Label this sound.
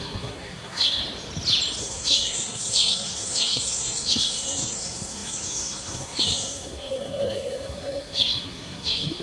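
bird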